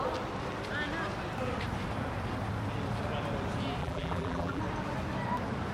Soundscapes > Urban
20250312 JardinsMontbau Humans,A lot of noise
Urban Ambience Recording in collab with Narcís Monturiol Institute, Barcelona, March 2025. Using a Zoom H-1 Recorder.
A, Humans, Jardins, lot, Montbau, noise